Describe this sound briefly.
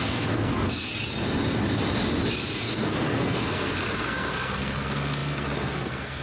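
Train rolling past with a steady rush of wheel noise and steel wheels squealing against the rails.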